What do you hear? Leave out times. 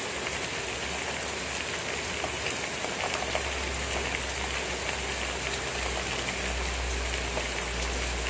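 Light rain pattering steadily outside a window, faint.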